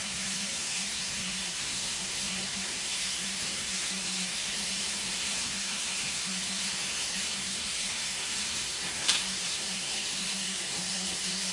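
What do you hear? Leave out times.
Steady steam hiss from Darjeeling Himalayan Railway No. 19, a 2 ft gauge narrow-gauge steam locomotive standing in steam.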